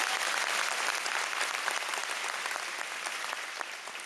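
Audience applauding, dense clapping that slowly dies down.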